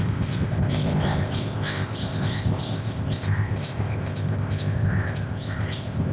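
Bird chirping: short, sharp, high-pitched calls repeating about twice a second, a few with a falling pitch, over a low steady rumble.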